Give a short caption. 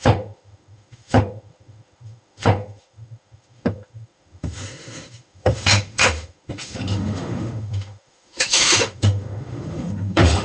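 Chinese cleaver chopping bell pepper and mushrooms on an end-grain wooden board: sharp knocks in irregular bursts.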